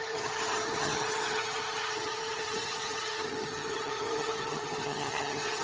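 Vacuum cleaner running steadily with a constant whine, its hose nozzle sucking up dust and debris along the cut edge of foam scenery.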